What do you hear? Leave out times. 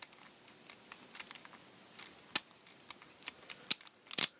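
Plastic ratchet of a cheap DIY screwdriver clicking irregularly as a screw is worked out of a metal pump body, with a few sharper, louder clicks. The ratchet is under strain: the screwdriver is 'not happy'.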